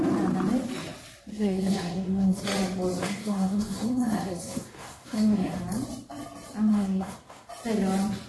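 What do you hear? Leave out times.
A woman talking while a metal bowl and cooking pot clink and scrape against each other.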